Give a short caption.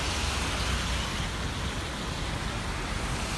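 Steady rushing hiss of muddy floodwater pouring across a road in heavy rain, mixed with vehicles driving through on the wet asphalt.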